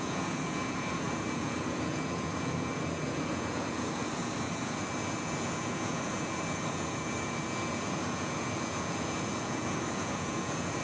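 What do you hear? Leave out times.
Open-end rotor spinning machine with 600 heads running: a loud, steady whir of motors, belts and rotors with several high steady whines over it.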